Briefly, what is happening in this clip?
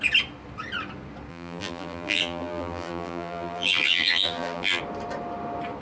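Pet budgerigars chirping and chattering: a steady stream of short, sharp high calls with brief gaps between them.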